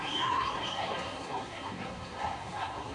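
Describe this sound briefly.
Spectators and teammates shouting and cheering swimmers on in an indoor swimming hall: several high voices calling over one another in long, rising yells.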